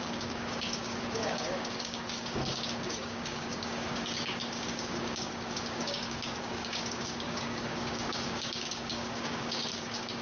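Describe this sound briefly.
Rain falling and dripping on a pool and wet patio tiles: many sharp drop splats over a steady patter, with a steady low hum underneath.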